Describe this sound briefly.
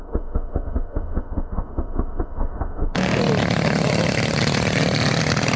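Single-cylinder minibike engines running and revving. For most of the stretch the sound is dull and muffled.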